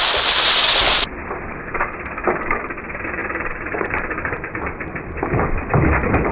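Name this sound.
mountain bike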